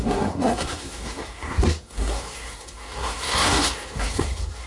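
Cardboard shipping box and its paper contents being handled by hand: flaps and paper rustling, with a couple of light knocks and a longer rustle of paper about three and a half seconds in.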